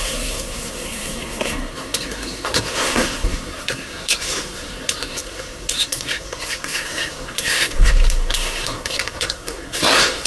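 Metal spoon scraping and clinking against a metal kadhai while stirring chicken curry just loosened with warm water: scattered light clicks and scrapes, with a few louder knocks.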